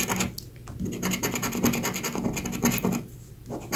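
A coin scraping the coating off a paper scratch-off lottery ticket in quick back-and-forth strokes, pausing briefly twice.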